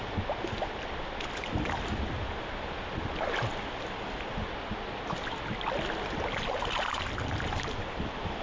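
Shallow trout stream running over a rocky bed, with a few short splashes of water now and then.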